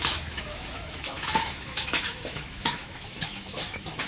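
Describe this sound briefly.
Irregular light clicks, taps and scuffles of a small dog and a baby monkey moving about on a tiled floor and through a mesh play tunnel.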